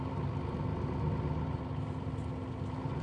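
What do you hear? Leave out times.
Nissan Diesel KL-UA452MAN city bus running under way, its diesel engine note swelling and easing with the road.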